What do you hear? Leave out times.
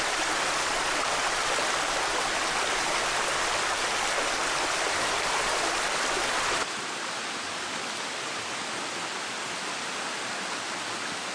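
Small rocky stream flowing over riffles, a steady rush of water.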